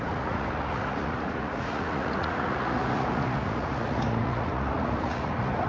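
Street traffic: passing cars, a steady rush of tyre and engine noise that swells slightly in the middle, with a low engine hum underneath.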